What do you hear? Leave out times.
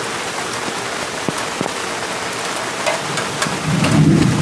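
Steady rain falling.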